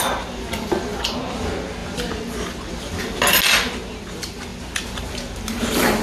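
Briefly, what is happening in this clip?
A metal spoon clinks and scrapes against a ceramic soup bowl while someone eats hot soup.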